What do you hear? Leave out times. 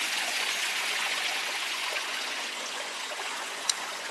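Forest ambience with songbirds giving short falling whistled calls.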